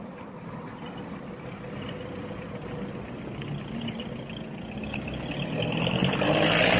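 Street traffic: a car approaches along the road, growing steadily louder over the last couple of seconds as it comes close.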